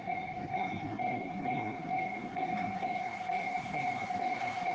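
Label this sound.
crossing bell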